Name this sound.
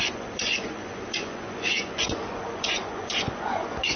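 vegetable peeler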